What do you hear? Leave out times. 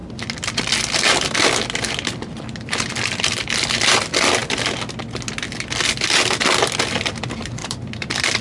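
Trading-card pack wrappers crinkling and tearing and cards being handled and dropped onto a stack, in a run of crisp crackles and rustles.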